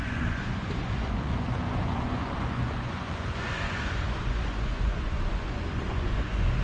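City street ambience: a steady low rumble of road traffic mixed with wind on the microphone.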